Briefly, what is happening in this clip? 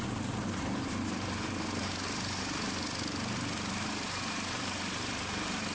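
Helicopter setting down on a helideck, its turbine engines and main rotor running steadily at full speed.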